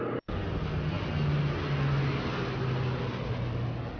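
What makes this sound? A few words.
engine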